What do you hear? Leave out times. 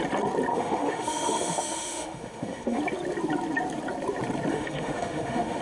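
Scuba diver breathing through a regulator underwater.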